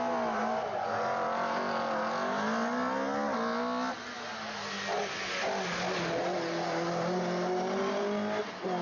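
Opel Kadett C 16V hillclimb race car at full throttle, its four-cylinder 16-valve engine revving hard. The pitch climbs, then drops sharply at an upshift about four seconds in, and climbs again with another shift near the end.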